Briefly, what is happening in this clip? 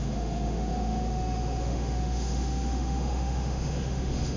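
Scania N230UD double-decker bus heard from the upper deck: its 9-litre five-cylinder diesel and driveline pull with a whine that rises steadily in pitch as the bus gathers speed.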